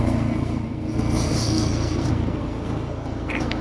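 BMW 430i's B48 turbocharged inline-four idling steadily through its M Performance exhaust: a low, even hum with no revving.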